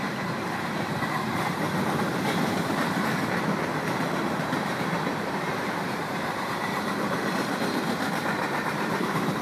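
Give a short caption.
Freight train's covered hopper cars rolling past close by: steel wheels rumbling on the rails and clicking over the joints.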